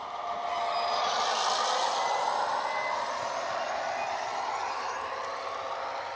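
Model railway sound decoder playing Wheeltappers' Irish 141 class diesel engine sound through a small double speaker as the model locomotive passes close by. It swells about half a second in and fades away near the end as the train moves off.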